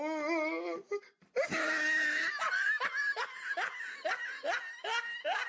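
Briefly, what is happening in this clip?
Loud, hearty human laughter: a quick run of repeated ha-ha bursts, each dropping in pitch.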